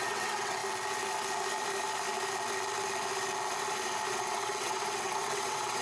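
KitchenAid stand mixer running steadily with its dough hook, mixing marshmallow and powdered sugar into fondant: an even motor hum with several steady tones.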